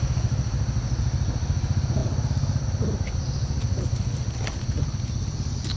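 Steady low engine rumble with an even, rapid pulse, under a steady high-pitched hiss, with a few faint clicks.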